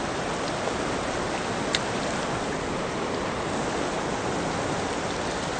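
Mountain river rushing steadily over a rocky bed, heard close from the bank, with one light click about one and a half seconds in.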